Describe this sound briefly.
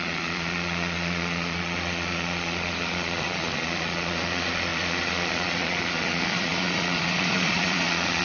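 Chiến Thắng light truck's diesel engine running as the heavily loaded truck crawls through deep mud.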